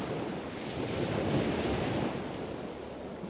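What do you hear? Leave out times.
Sea water rushing and splashing alongside a sailboat under way, heard close at the waterline, with wind buffeting the microphone.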